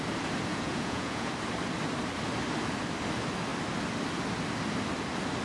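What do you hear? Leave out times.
Jōren Falls, a single waterfall plunging into a rock pool: a loud, steady rush of falling water.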